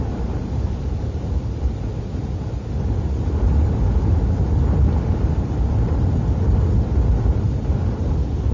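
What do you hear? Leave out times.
Vehicle engines with a low, wind-like rumble.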